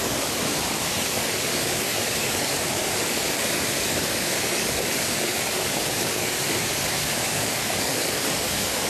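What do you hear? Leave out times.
Steady rushing of a waterfall and its stream, an even hiss.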